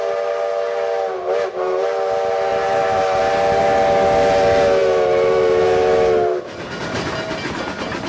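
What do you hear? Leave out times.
Steam locomotive chime whistle sounding a chord in three long blasts, the first two broken off by a brief dip in pitch.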